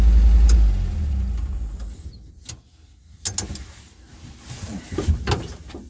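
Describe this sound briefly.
The Kaiser Jeep M715's swapped-in V10 idles with a steady low pulse.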